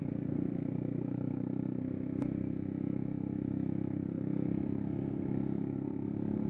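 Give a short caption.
Dirt bike engine running steadily under way, with wind and road noise.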